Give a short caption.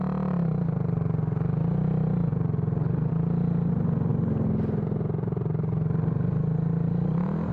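Stock Suzuki Raider R150's single-cylinder four-stroke engine running hard at speed under a rush of noise, its pitch wavering.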